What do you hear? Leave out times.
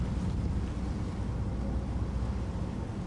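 Boat engine running steadily in a low rumble, with wind buffeting the microphone and sea water washing along the hull.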